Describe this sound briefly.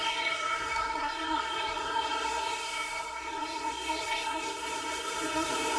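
ALCO diesel locomotive's multi-tone horn sounding long.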